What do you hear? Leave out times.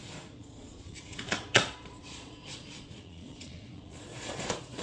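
A sheet of paper being handled and shifted against a ruler: rustling in several stretches.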